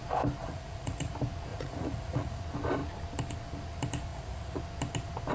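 Computer keyboard being typed on, a handful of separate keystroke clicks spread over a few seconds, over a steady low hum.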